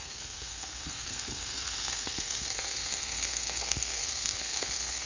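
Flour-dusted Atlantic cod fillet sizzling steadily as it fries in hot oil, with a few faint pops; the fish is nearly cooked through. The sound cuts out abruptly at the very end.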